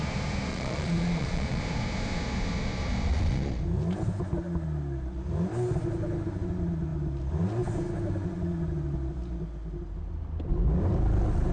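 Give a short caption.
A tuned VW Polo GTI 2.0 TSI turbo four-cylinder engine, revved up and down repeatedly while the car stands still.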